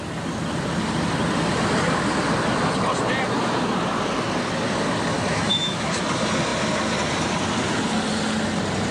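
Parade street sound picked up by a camcorder microphone: slow vehicles rolling past, with indistinct voices of onlookers. A brief high tone sounds about five and a half seconds in.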